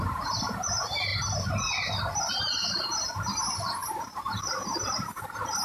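Small birds chirping: many short, quick high calls overlapping throughout, over a low steady background rumble.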